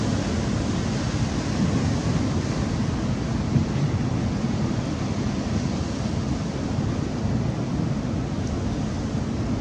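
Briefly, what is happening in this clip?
Sea surf washing against a rocky shore, with wind rushing over the microphone.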